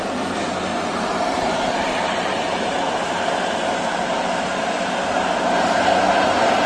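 Twin turboprop engines of a small high-wing plane running with propellers turning, a steady drone and hiss that grows a little louder near the end.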